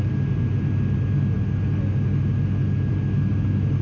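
Airliner in flight heard from inside the cabin: a steady, unchanging engine drone and deep rumble, with a thin constant high tone over it.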